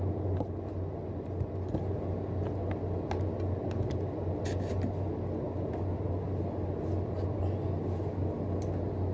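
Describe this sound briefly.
Steady low machine hum in a small room.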